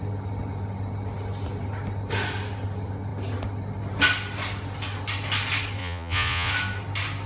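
A series of short knocks and rustles as a person moves about and climbs up to reach the ceiling fan, clustering in the second half, over a steady low hum.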